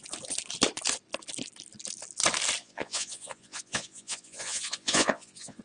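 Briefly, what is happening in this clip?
Clear plastic shrink-wrap crinkling and tearing as it is stripped off a sealed box of trading cards.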